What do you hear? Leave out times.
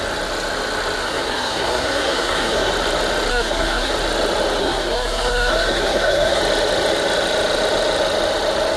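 Volvo Drive-E 2.0-litre turbocharged inline four-cylinder idling just after start-up, heard close up over the open engine bay. It runs steadily.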